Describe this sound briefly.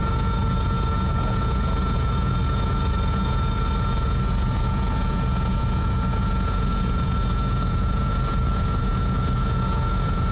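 Helicopter's turbine engine and rotor running steadily on the ground, heard from inside the cabin: a steady whine over a low rumble.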